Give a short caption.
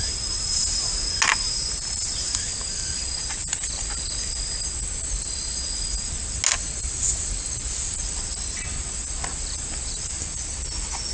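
Insects keep up a steady high-pitched drone. Over it come a few sharp plastic clicks and knocks as the tyre repair kit's compressor case and caps are handled.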